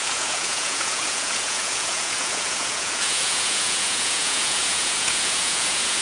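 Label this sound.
waterfall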